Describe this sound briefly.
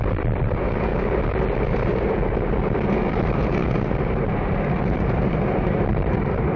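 Missile first-stage rocket motor firing in a static test.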